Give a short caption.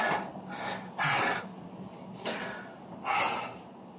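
A man breathing hard, catching his breath after heavy bag work.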